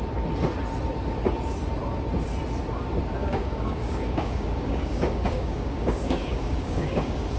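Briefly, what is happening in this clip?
Southeastern electric multiple unit rolling slowly along a station platform, its wheels clicking irregularly over rail joints over a steady low rumble.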